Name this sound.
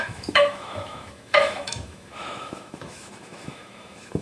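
cardboard box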